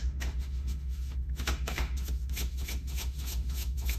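A deck of tarot cards being shuffled by hand: quick, irregular papery clicks and flicks of the cards, several a second, over a low steady hum.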